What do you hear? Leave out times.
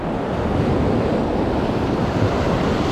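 Ocean surf on a sandy beach: waves breaking and washing up the sand.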